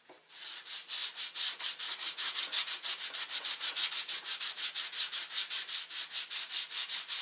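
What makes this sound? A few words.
sanding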